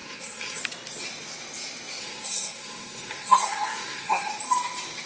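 Small Lhasa Apso dog whimpering in short, high-pitched whines, with several close together around three and a half to four and a half seconds in. It is crying at the foot of the stairs, reluctant to climb them.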